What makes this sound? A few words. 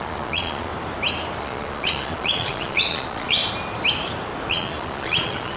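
bird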